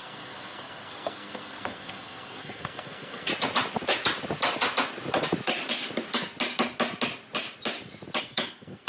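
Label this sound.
knocking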